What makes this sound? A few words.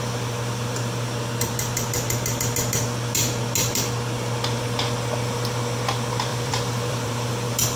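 spoon and pot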